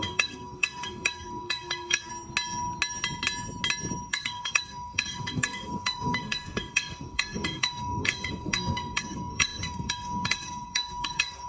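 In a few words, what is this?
crossing bell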